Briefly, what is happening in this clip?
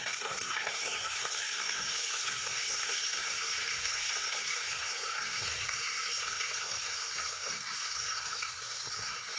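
Raw groundnuts (peanuts) frying in hot oil in an aluminium pot: a steady loud sizzle sets in as they go into the oil.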